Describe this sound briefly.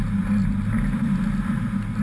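SUV engine running steadily as it drives through muddy ruts, heard from a hood-mounted camera.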